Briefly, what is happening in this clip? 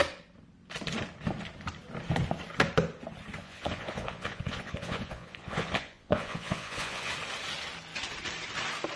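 A cardboard parcel being opened by hand.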